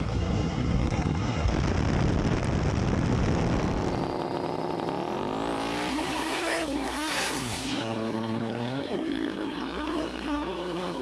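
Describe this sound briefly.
Drag car engine revving hard through a tyre-smoking burnout.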